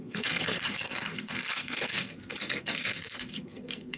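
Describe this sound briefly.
Thin transparent blue plastic film crinkling and rustling as it is handled and cut with small scissors, with a dense run of quick crackles and snips.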